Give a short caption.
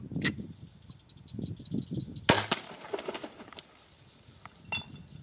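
A bow shot at a feral hog.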